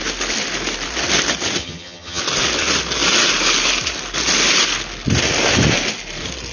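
Thin clear plastic bag crinkling and rustling in uneven bursts as hands work an amplifier out of it.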